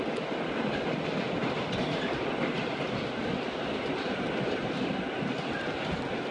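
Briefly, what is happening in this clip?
R32 subway train running through a tunnel, heard from inside the lead car: a loud, steady rumble and rattle from the wheels and car body, with irregular clacks as the wheels cross rail joints.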